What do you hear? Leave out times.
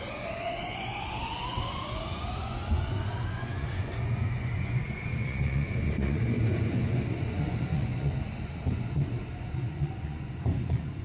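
JR West 521 series electric local train pulling away from the platform. Its traction motors give a whine that rises in pitch as it accelerates.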